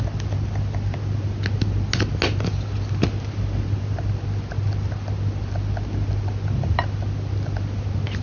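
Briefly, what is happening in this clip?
Scattered light clicks and taps from small plastic and silicone toy pieces being handled and fitted together: about six sharp clicks.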